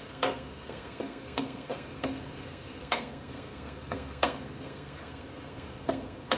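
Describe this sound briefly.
Perforated steel spatula clinking and scraping against the sides of an aluminium kadhai while stirring, a dozen or so sharp clicks at irregular intervals over a steady faint hiss.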